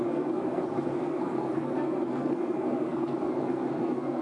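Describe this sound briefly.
Steady cabin noise inside a Boeing 737-900ER in flight: the constant low drone of its CFM56-7B jet engines and the airflow over the fuselage, heard from a window seat.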